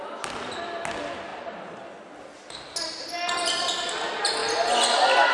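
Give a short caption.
Basketball game sound in a large hall: the ball bouncing on the wooden court amid players and bench calling out, the voices indistinct.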